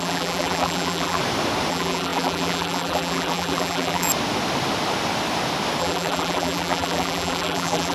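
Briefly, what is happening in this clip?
River water rushing steadily over shallow rocky riffles.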